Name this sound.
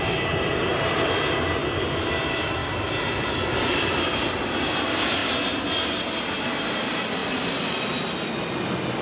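jet airliner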